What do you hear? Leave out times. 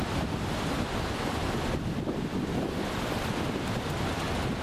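Wind buffeting the camera's microphone: a loud, steady rumble with no break.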